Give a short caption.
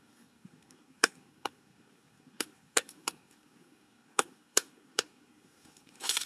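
A large knife chopping raw chicken on a wooden log: sharp, irregular knocks as the blade cuts through into the wood, coming in small clusters.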